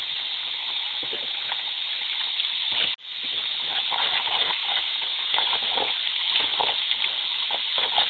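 Steady hiss of a pot of onion-and-spice curry cooking on a portable gas stove, cutting out for a moment just before three seconds in. In the second half, faint clicks and scrapes of a metal ladle stirring in the pot.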